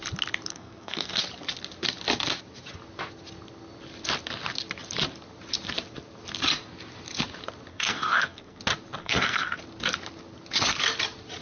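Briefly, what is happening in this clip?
Parchment paper crinkling and a dish being handled with scattered knocks and clicks.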